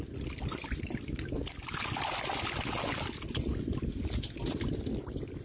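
Hands splashing and sloshing in shallow muddy water while groping for fish, with a louder stretch of splashing for about a second near the middle. A low wind rumble on the microphone runs underneath.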